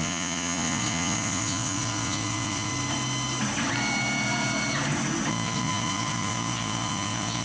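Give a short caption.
Tormach 770 CNC mill running.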